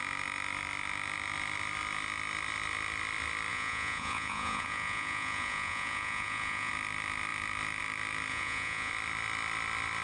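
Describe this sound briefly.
Briggs & Stratton Raptor single-cylinder flathead kart engine at racing speed, heard onboard.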